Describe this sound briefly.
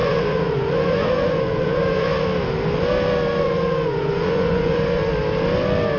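Racing quadcopter's electric motors and propellers whining steadily, the pitch wavering up and down with the throttle as it flies.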